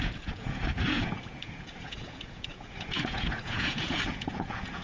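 Water slapping and splashing among the breakwall boulders, with scattered clicks and knocks. The loudest splash comes about a second in, and a rougher stretch of splashing follows about three seconds in.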